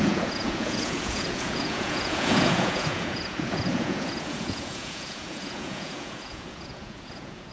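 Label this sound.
lake waves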